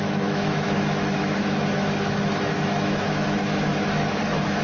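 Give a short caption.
BEKO WMB 51441 front-loading washing machine running mid-cycle with water in the drum.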